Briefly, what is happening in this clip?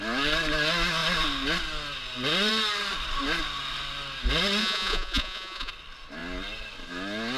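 Motocross bike's engine revving up and dropping back again and again as the rider accelerates, shifts and slows through the turns. It is heard from a helmet camera.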